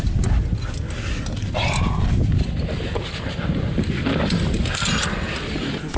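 Wind rumbling on a helmet-mounted camera microphone while a climber scrambles up rock, with clicks and scrapes of climbing gear and shoes on the stone.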